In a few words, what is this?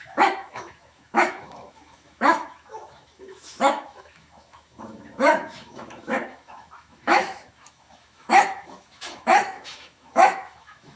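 dog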